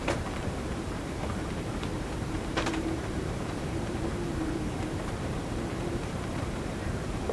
thunderstorm in the distance, rain hits the tarp and stops
the city, the country & me: june 29, 2011